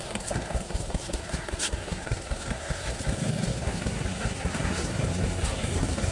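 An engine running steadily at idle-like speed, with a fast, even low thumping; a steady low hum joins it about three seconds in.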